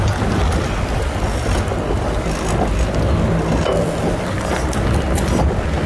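Low steady rumble of a slow-moving ride over pavement, with wind on the microphone and one sharp click a little past halfway.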